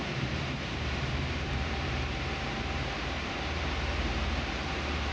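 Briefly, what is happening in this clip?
Langfoss waterfall crashing onto rock, heard up close: a steady, heavy rushing noise with a deep rumble underneath.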